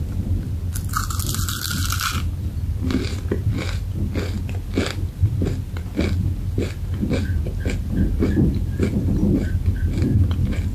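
Someone biting into and chewing a crisp chocolate-caramel cornflake cluster: a longer crackling crunch about half a second in, then quiet, irregular crunches of chewing, roughly one or two a second.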